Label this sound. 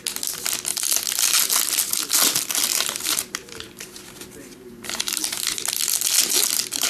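foil wrapper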